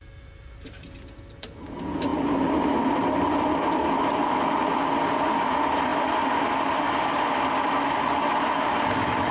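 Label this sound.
lathe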